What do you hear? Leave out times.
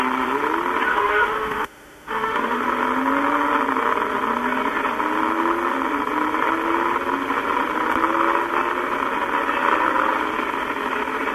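Radio static: steady hiss in a narrow, telephone-like band.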